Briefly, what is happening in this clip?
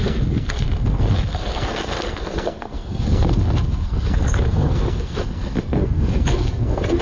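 Wind buffeting the microphone with a loud low rumble, while thin plastic bags rustle and crinkle as they are handled and shaken open.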